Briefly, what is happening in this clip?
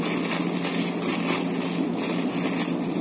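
Plastic bubble wrap crinkling and rustling as it is handled and pulled open by hand, with irregular small crackles.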